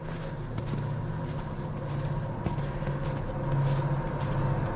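Passing train: a steady low rumble with a faint steady whine above it.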